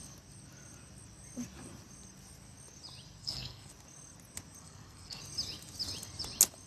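Soft rustles and small clicks of a nylon fishing net being pulled and picked apart by hand to free a live river crab, with one sharp click near the end. Steady insect chirping runs underneath.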